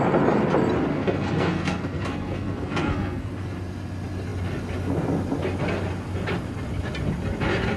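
Small electric motor and gear drive of a motorised cardboard model tractor running, a steady low hum with irregular clicking and clattering from the moving parts.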